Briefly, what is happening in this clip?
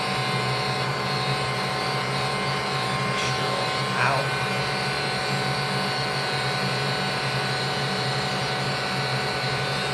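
Handheld electric heat gun running steadily, its fan blowing hot air over the acrylic-painted PVC gauntlet to make the paint bubble up into a rough texture.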